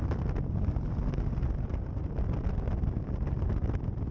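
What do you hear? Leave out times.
Steady wind rush buffeting the microphone of a motorcycle-mounted action camera at riding speed, with the motorcycle's engine and road noise running underneath.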